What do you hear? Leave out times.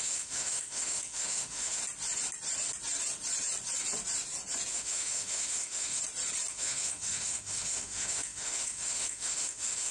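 Steel tanto blade being hand-sharpened on a wet whetstone.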